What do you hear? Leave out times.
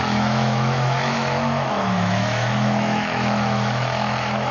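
Monster truck engine revving hard as the truck spins in the dirt.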